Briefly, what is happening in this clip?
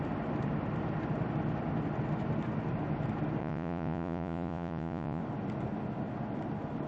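Steady in-cab drone of a semi truck cruising at highway speed: the diesel engine's low hum mixed with tyre and wind noise.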